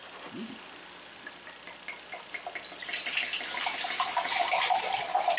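Jamaican rum pouring from a bottle into a glass measuring cup, splashing and trickling for about three seconds, starting about two and a half seconds in.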